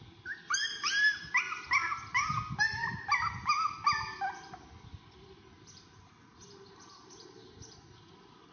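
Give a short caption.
Young puppies whimpering: short, high-pitched, falling whines. A few come singly.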